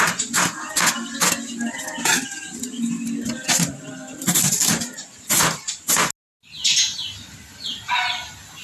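Kitchen knife chopping through peeled raw potatoes onto a wooden cutting board: sharp knocks about two a second. After a sudden break about six seconds in, faint high bird chirps repeat in the background.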